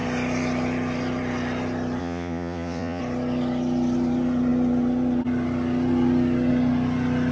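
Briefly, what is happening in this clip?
Squatted Ford Super Duty pickup's engine held at steady high revs during a burnout, a loud unbroken drone, with hiss from the rear tires spinning on the pavement.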